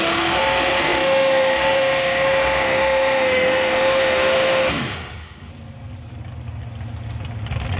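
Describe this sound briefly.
Truck engine running hard during a truck pull, its pitch climbing slowly and steadily and its sound growing louder.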